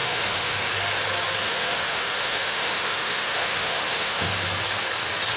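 Chicken and masala gravy sizzling in a wok with freshly added raw cauliflower florets, a steady even hiss.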